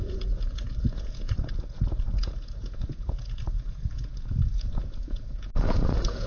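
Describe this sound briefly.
Underwater sound heard through a camera's waterproof housing: irregular sharp clicks and knocks.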